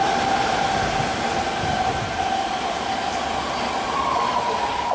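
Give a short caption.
London Underground S-stock train running through the station on the non-stopping tracks, passing close at speed. It makes a steady rumble with a steady high two-note whine.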